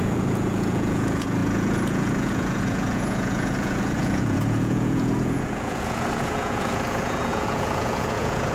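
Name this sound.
vehicle engine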